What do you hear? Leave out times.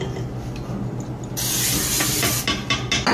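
Wire whisk, a stand mixer's whip attachment worked by hand, stirring cake batter and clicking irregularly against the stainless steel mixing bowl.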